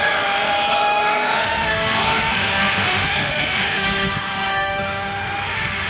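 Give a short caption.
Several small classic racing motorcycle engines revving hard as the bikes pass and pull away, each engine note climbing in pitch and dropping back at every gear change, over and over, with a steady lower drone underneath.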